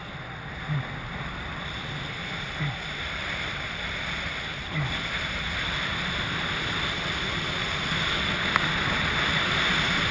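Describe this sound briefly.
Wind rushing over the camera's microphone during a descent under an open parachute, with parachute fabric fluttering.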